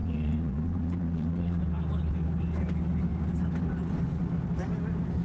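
Bus engine running with a steady low hum, heard from inside the passenger cabin.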